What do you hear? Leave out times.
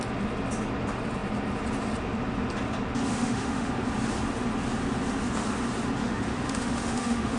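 Steady mechanical hum of kitchen equipment, with a few light clicks.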